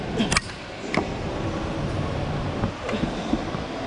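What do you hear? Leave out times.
Rubbing and rustling of a body-worn camera's microphone against the climber, a steady noisy rumble.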